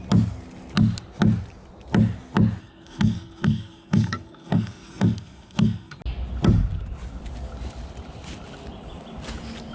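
Fiskars X5 camping axe chopping into a dead fallen log: sharp strikes about two a second, stopping after about six and a half seconds.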